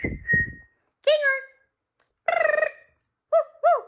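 A short high whistle in the first second, with a few low thumps under it, followed by four short high-pitched cries, the last two a quick rising-and-falling pair.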